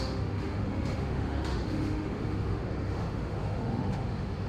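Steady low rumble of restaurant room noise, with faint voices in the background.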